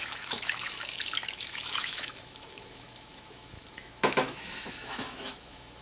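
Orange juice pouring from a measuring cup over chopped vegetables in a crock pot, a trickling splash for about three seconds that then stops. A sharp knock about 4.1 seconds in as the empty cup is set down on the counter.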